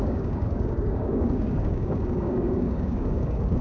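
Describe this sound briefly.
Steady low vehicle rumble.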